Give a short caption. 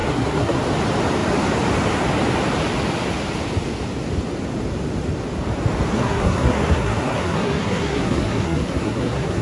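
Ocean surf breaking and washing up a sandy beach, a steady rushing that swells and eases as each set of waves comes in.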